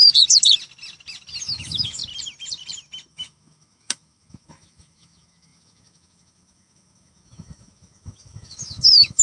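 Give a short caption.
Double-collared seedeater (coleiro) singing.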